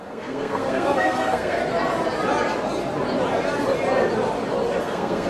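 Babble of many overlapping voices chattering, with no single speaker standing out; it fades in over the first half second and then holds steady.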